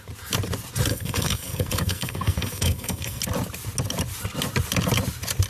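Ratchet wrench with a 13 mm socket unscrewing the pinch bolt on the steering shaft's universal joint: a run of quick, irregular metallic clicks and knocks.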